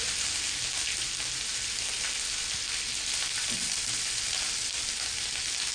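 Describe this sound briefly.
Sirloin steaks sizzling in a hot ribbed grill pan: a steady frying hiss with scattered small pops and spits of fat.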